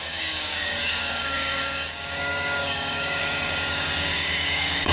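Electric angle grinder with a cut-off disc cutting through sheet steel, its motor whine shifting slowly in pitch as the disc takes load. A sharp click near the end.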